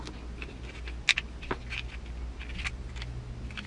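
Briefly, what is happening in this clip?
Small metal and plastic transmission parts being handled and fitted by hand: scattered light clicks and clinks, with a few stretches of faint scraping and rustling.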